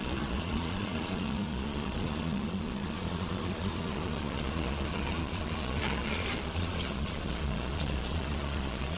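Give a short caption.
Freight train rolling past close by.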